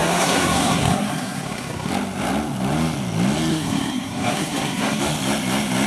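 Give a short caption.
VVRC 40cc twin-cylinder gas engine of a 78-inch Extreme Flight Extra 300 RC plane, exhausting through a 2-into-1 header into a medium Pinnacle canister muffler, running in flight with its pitch sweeping up and down with throttle changes and passes. The engine is new and still breaking in, and it sounds really quiet.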